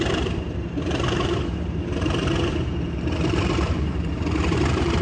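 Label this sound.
diesel locomotive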